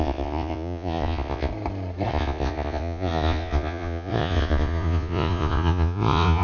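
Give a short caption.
Audi RS3's 2.5-litre turbocharged five-cylinder with RS sport exhaust, revved repeatedly while parked in short blips.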